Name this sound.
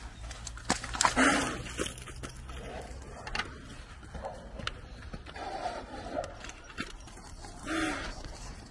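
livestock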